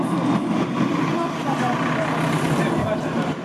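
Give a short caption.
Indistinct chatter of several people talking at once.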